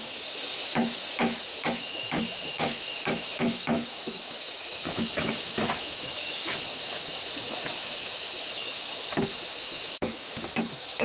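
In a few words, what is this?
hammering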